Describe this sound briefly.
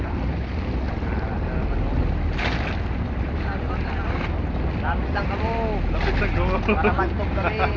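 Wind buffeting the microphone over choppy sea water around an outrigger boat, with many voices calling and shouting across the water throughout and a few sharp knocks.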